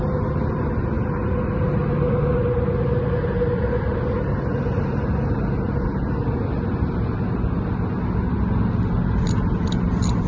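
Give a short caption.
Steady rumble of distant road traffic.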